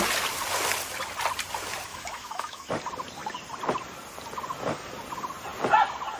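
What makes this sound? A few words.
animal calls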